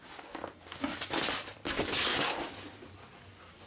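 Cloth flag rustling and flapping as it is unfolded and held up by hand, in two bursts, about a second in and again around two seconds in, with a few small handling clicks.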